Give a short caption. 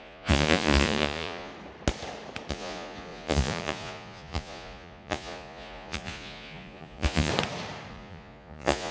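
Aerial firework shells bursting one after another in a display.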